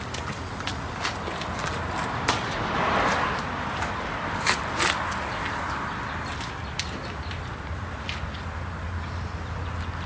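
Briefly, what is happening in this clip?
Footsteps on a gravel lot.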